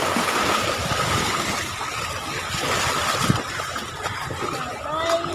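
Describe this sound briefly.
Seawater splashing and lapping against a rocky shore, with a steady hiss and a faint, steady high tone under it.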